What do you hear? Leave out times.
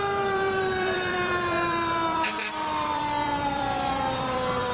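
Several fire engine sirens sounding at once as the trucks approach.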